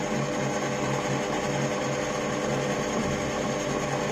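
Variable-speed mini lathe driven by a 550 W DC motor, running with no load at about 600 RPM, chuck spinning. It gives a steady, even hum and runs smoothly.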